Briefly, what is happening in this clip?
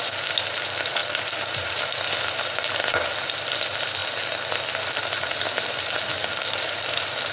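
Hot oil sizzling steadily, as in deep frying, with scattered sharp crackles and pops; it starts abruptly.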